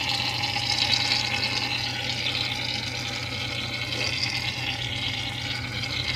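Gillette shaving foam hissing out of its aerosol can in one long, steady spray as the foam piles up in a bowl.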